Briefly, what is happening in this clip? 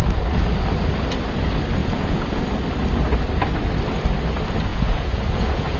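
Wind buffeting the microphone of a moving e-bike: a steady low rumble with a few faint clicks.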